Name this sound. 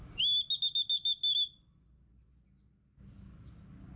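thrush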